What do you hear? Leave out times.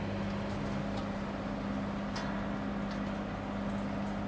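John Deere 4455 tractor's six-cylinder diesel engine running steadily under load, a constant low drone, as it pulls a 3-point mounted row cultivator at working speed of about 6–7.5 mph. A few faint clicks come through now and then.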